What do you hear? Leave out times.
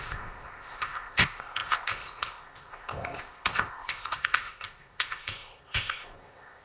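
Computer keyboard typing: faint, irregularly spaced keystrokes.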